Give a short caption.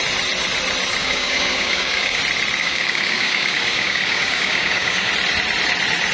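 Band sawmill running and sawing through a teak log: a steady high whine over a constant machine noise.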